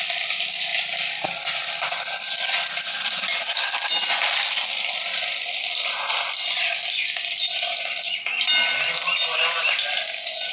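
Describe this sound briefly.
Squares of steamed egg sizzling as they fry in hot oil in a steel wok, with occasional clicks of a spatula against the pan as they are turned.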